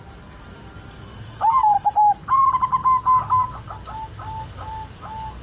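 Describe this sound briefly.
White zebra dove (perkutut) cooing.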